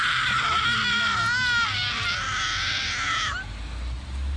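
A young woman's long, high-pitched wordless cry, wavering in pitch, held for about three and a half seconds before it stops. A low rumble follows near the end.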